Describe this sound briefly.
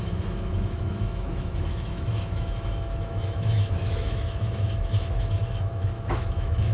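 Toden Arakawa Line streetcar running along its track, heard from inside the car.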